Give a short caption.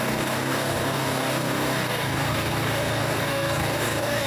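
All-terrain vehicle engine running steadily.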